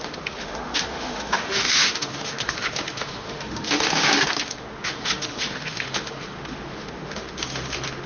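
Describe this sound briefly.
A rubbish fire crackling.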